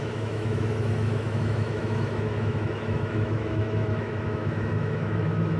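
Komatsu PC150 excavator's diesel engine running steadily under hydraulic load as the machine swings and lowers its bucket to dig, a continuous low drone.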